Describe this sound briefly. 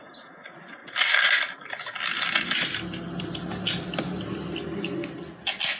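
Plastic speed cube being turned rapidly.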